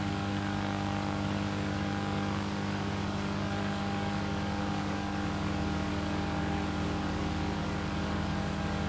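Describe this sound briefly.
Steady electrical hum with an even hiss and no other sound: the background noise of an old film's soundtrack transfer.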